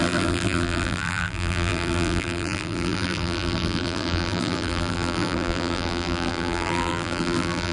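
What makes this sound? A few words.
flail mower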